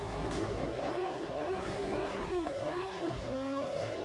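Several sport motorcycles revving hard together while doing a standing burnout, their engine pitch rising and falling over and over, then holding steadier near the end.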